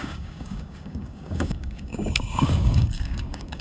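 Handling noises aboard a fishing kayak: scattered knocks and clicks, a louder low rumble about two seconds in, and a sharp knock near the end.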